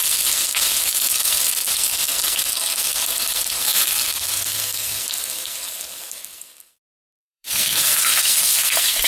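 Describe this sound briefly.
Food frying and sizzling in hot oil in a metal kadai.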